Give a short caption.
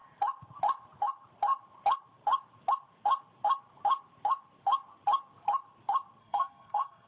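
White-breasted waterhen calling.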